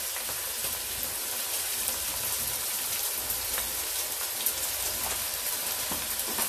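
Chopped onions sizzling in hot oil with cumin seeds as they go into the pot: a steady high hiss with fine crackling, like light rain.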